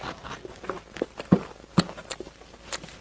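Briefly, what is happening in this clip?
Eating sounds: a spoon scraping and tapping inside a clear plastic cup of cream cake, with soft chewing and wet mouth clicks between spoonfuls, heard as many scattered small clicks.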